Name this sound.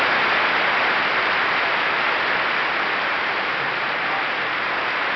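audience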